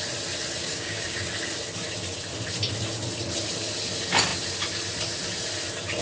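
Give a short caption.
Dishwashing at a stainless-steel kitchen sink: tap water running steadily into an oval wash basin, with scattered clinks and knocks of dishes.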